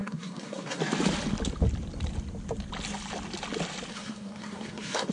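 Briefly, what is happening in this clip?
A hooked redfish thrashing and splashing at the water's surface beside the boat as it is netted.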